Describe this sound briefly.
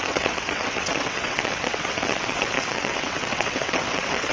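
Heavy rain pouring steadily onto a wet road, a dense even hiss.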